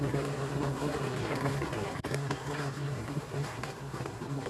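Potato slices in a thin yogurt sauce bubbling and crackling as they simmer in a kadai, with a spatula stirring through them, over a steady low hum.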